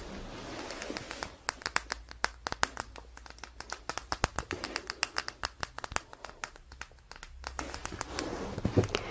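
Close-miked ASMR handling sounds: a quick, irregular run of small, sharp clicks and taps over soft rubbing and rustling, with a low thump near the end.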